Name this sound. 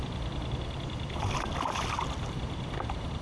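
fish splash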